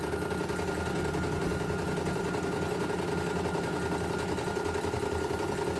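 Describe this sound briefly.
CNY E900 computerized embroidery machine stitching a test design, its needle clattering rapidly and steadily, with a steady high whine alongside.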